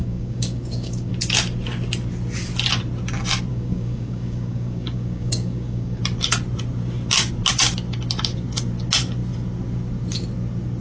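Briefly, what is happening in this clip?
Loose cartridges being pressed one by one into an M1 Garand's internal magazine without an en-bloc clip: irregular sharp metallic clicks of brass cases against each other and the steel receiver.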